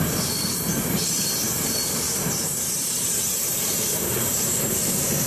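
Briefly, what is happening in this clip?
Freight wagons of a long mixed freight train rolling past close by.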